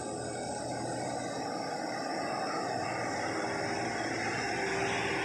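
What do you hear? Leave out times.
Diesel engines of Hino 500 dump trucks pulling up a dirt incline one after another: a steady heavy engine drone with a held whining tone over it that rises a little as each truck comes past.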